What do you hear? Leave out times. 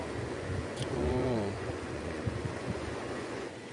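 Shallow stream rushing steadily over rocks.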